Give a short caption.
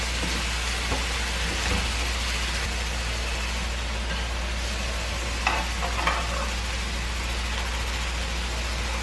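Pork chops sizzling in a dry nonstick frying pan, frying in the fat they give off with no oil added.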